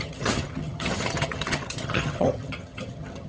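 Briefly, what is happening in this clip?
Plastic bag of grated Emmental crinkling while shredded cheese is pinched out and sprinkled by hand, with light rustles and a few sharp taps.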